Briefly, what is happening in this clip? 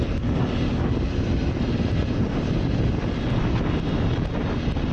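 ATV engine running steadily while the quad is ridden along a dirt trail, with wind buffeting the microphone.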